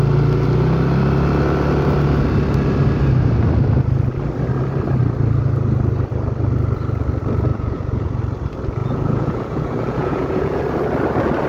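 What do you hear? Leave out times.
Small motorcycle engine running while being ridden.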